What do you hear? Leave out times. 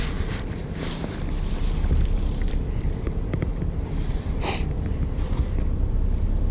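Steady low rumble of a charter fishing boat's engine running, mixed with wind on the microphone. A few short hissing bursts cut in over it.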